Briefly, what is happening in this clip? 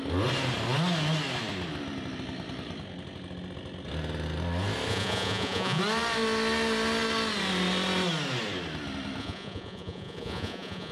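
Two-stroke chainsaw cutting at the base of a spruce trunk.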